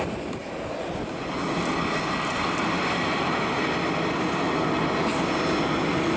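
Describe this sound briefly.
Jet airliner engines running loud and steady as airliners taxi and an Airbus A330-200 climbs out after takeoff. The sound is heard in several clips.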